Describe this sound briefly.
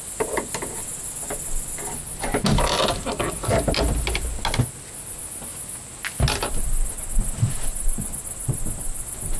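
Scattered clicks and knocks.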